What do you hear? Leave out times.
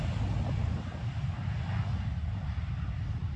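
Aircraft engines of a passing airplane: a high whine climbs slightly and holds.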